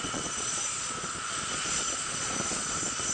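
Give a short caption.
Jet car's jet engine running at idle, a steady high whine with several fixed tones that holds unchanged throughout, with crowd chatter beneath it.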